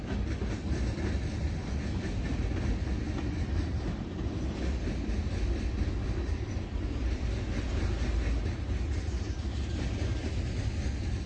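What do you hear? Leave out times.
Freight cars of a passing CN freight train rolling by close up: a steady rumble and rattle of steel wheels on rail, clacking over the rail joints, with a brief faint wheel squeal now and then.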